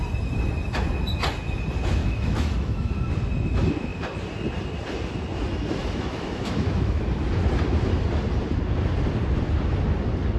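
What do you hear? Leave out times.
New York City subway train running on the rails.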